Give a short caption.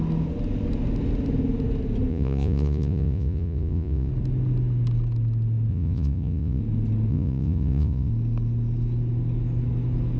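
Mitsubishi Colt CZT's turbocharged 1.5-litre four-cylinder engine heard from inside the cabin under way.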